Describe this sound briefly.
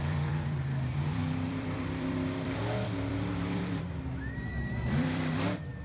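Monster truck engine revving loud and hard, its pitch climbing and falling again and again, with several short drops where the throttle is lifted.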